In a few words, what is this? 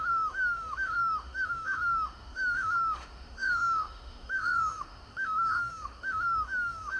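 parakeet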